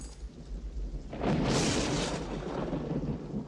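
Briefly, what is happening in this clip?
Thunderstorm.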